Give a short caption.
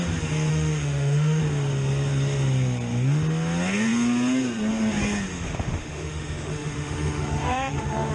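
Snowmobile engine running under throttle, its pitch rising and falling as the rider speeds up and eases off.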